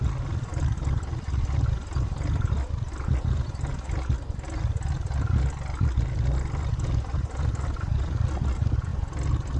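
Motorcycle riding downhill on a rough dirt track, heard through a camera on the bike: a loud, buffeting low rumble of wind and vibration on the microphone over the engine.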